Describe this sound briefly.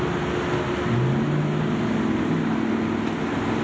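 Heavy vehicle engines running at idle over steady roadway traffic noise.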